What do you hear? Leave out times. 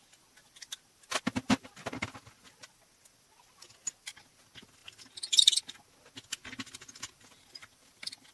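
Irregular clicks, knocks and light rattles of small metal parts being handled and fitted together on a table: rotary engraver roller brackets, black aluminium extrusion, screws and hex keys. A few louder knocks are scattered through.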